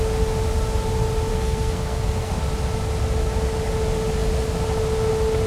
Garzweiler II, Germany - terminal, embarking point, ambience
soundscape near Garzweiler brown coal mining, wind in trees
(SD702, DPA4060)